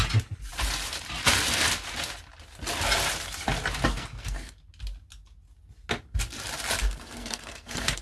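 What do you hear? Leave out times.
Clear plastic parts bags crinkling and rustling as model kit pieces are handled and unwrapped, in irregular bursts with short pauses.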